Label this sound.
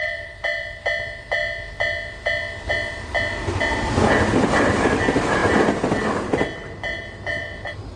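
level crossing alarm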